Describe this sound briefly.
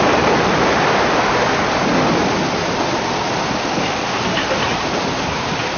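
Iguazu Falls' torrents of water rushing and crashing in a loud, steady roar. The roar changes abruptly a few times.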